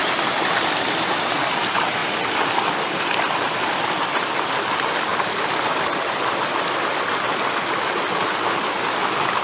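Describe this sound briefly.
Rocky stream rushing over rock slabs in small cascades, a steady, loud splashing rush.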